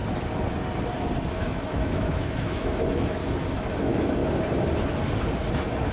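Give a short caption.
Narrow-gauge passenger train rolling along, its wheels clicking over the rail joints.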